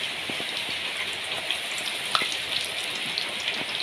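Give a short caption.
Battered eggplant slices deep-frying in hot oil in a karahi: a steady sizzle with scattered crackles and a few sharper pops or clicks.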